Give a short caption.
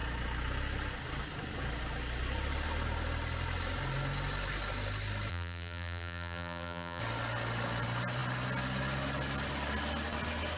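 An engine running steadily.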